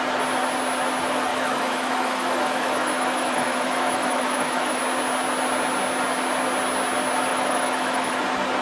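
Steady hiss with a constant low hum from an electric tire inspection spreader running while it rotates a tire.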